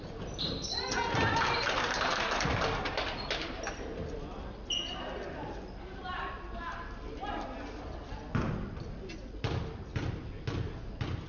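Basketball bouncing on a hardwood gym floor, a handful of separate bounces in the second half as a player dribbles at the free-throw line, with shoe squeaks and voices echoing in the gymnasium. A busier burst of voices and squeaks comes about one and a half seconds in.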